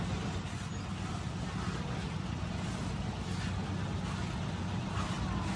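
Steady street traffic noise: a low hum of engines running with an even wash of road noise.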